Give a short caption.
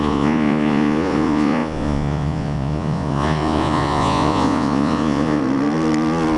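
Motocross bike engine revving hard and continuously, its pitch rising and falling again and again as the rider accelerates, shifts and rolls off for turns, heard close up from a helmet camera.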